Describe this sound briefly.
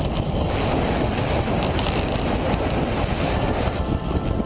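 Steady wind rush over the microphone of a camera mounted on a track bike at racing speed, mixed with the hum of tyres on the wooden velodrome boards.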